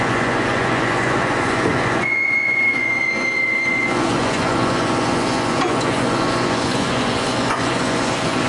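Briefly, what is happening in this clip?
Hydraulic power pack for an H-beam pile extractor running steadily, an engine hum with several steady tones.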